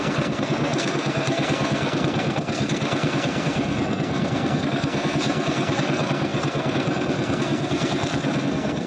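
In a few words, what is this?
boat engine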